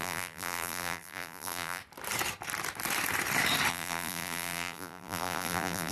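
Clear plastic Lego parts bag crinkling as it is worked open and shaken out, with small plastic bricks tipping onto a wooden table and clattering. The rustle comes in uneven bouts with brief pauses.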